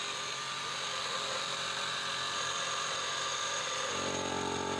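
Honda CD70 single-cylinder four-stroke motorcycle engine running steadily, out of its frame and without a fuel tank. About four seconds in its note turns louder and fuller.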